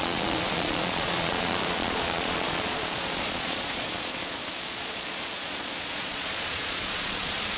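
Green Monster pulling tractor's twin supercharged Allison V12 aircraft engines at full throttle under load while pulling the sled. A loud, steady, dense engine roar that starts right at the launch.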